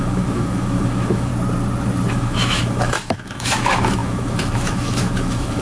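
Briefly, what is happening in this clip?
Light clicks and rustles as a rolled paper tube and scissors are handled, over a steady low hum.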